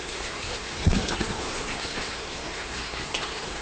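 Heavy rain falling steadily, with water running off a roof spout onto the wet street. A single sharp thump about a second in.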